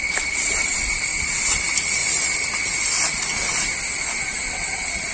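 A steady chorus of insects with a continuous high-pitched whine and a second, lower shrill band beneath it.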